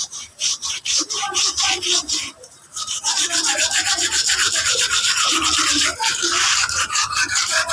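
Manual toothbrush scrubbing teeth in quick back-and-forth strokes, with a short pause about two and a half seconds in, then denser, steadier strokes.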